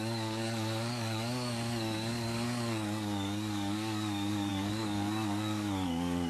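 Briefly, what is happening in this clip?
Small petrol engine of a CY50 mini tiller running at high revs while its VB43 rotary tilling blades work the soil, the pitch wavering and dipping under load.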